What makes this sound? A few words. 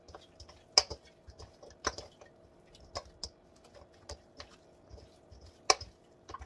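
mixing bowl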